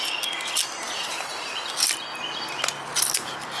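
Helle Temagami knife shaving curls off a wooden stick: a few short, crisp cutting strokes, about one a second, as the blade digs into the wood.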